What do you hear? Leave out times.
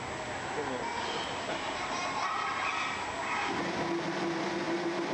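Steady murmur of a theatre audience.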